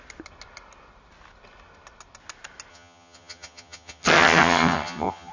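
A single rifle shot about three and a half seconds in, loud and sharp, with a tail that dies away over about a second.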